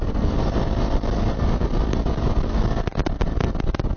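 Motorcycle riding at about 80–90 km/h: a steady engine rumble under heavy wind rush on the rider's microphone, with many sharp crackles of wind buffeting that bunch up about three seconds in.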